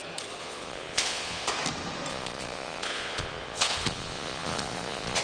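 Badminton rally: rackets sharply striking the shuttlecock about half a dozen times at irregular intervals, with players' feet landing on the court.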